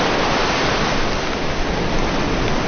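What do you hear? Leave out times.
Ocean surf breaking on a sandy beach in falling rain.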